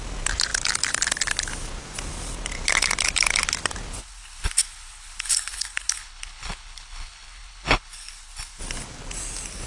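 Paper crinkling and rustling in two short bouts of crackly handling noise, about half a second in and again around two and a half seconds in, the second louder.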